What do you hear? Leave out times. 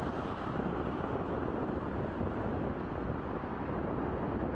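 Steady rush of wind over the microphone and road noise while riding a bicycle, with no clear single event.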